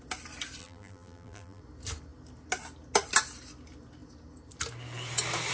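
A handful of sharp clinks and taps as boiled apple pieces are put into a plastic blender jar. About four and a half seconds in, a countertop blender starts and runs steadily, pureeing the apple.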